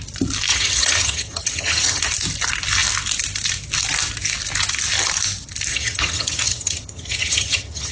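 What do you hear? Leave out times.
Soaked, mushy Palmolive bar soap being squeezed and crumbled by hand in a tub of water: irregular soft crackling, crunching and squishing.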